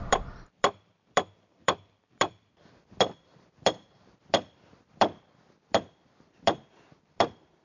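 Hammer driving a steel stake into gravel: eleven sharp metal-on-metal strikes, about one and a half a second, each with a short ring, spacing out slightly before they stop near the end.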